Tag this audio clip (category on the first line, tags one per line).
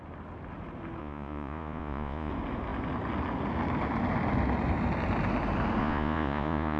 Soundscapes > Urban
car
traffic
vehicle